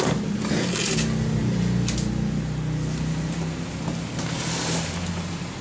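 Clicks and knocks of a CRT television's circuit board and chassis being handled and slid out from behind the picture tube. The loudest is a sharp knock about half a second in. A low steady hum sits in the background.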